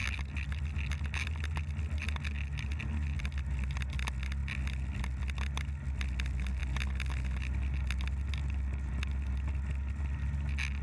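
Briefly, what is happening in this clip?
Polaris snowmobile engine running steadily as the sled is ridden over snow, heard close up from a camera mounted on the sled's hood.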